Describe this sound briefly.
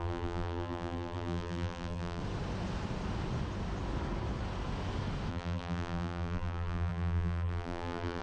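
Motorbike engine running on the move, with road and tyre noise and wind buffeting the microphone.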